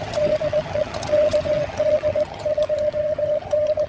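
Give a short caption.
Morse code (CW) from an Elecraft KX2 transceiver.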